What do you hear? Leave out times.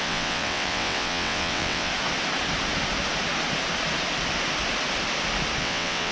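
Todtnau waterfall, water rushing and splashing down over granite rocks in a steady roar.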